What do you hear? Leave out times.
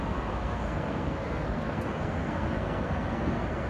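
Steady noise inside a moving cable car gondola, a low rumble and hiss of the cabin running along its cable.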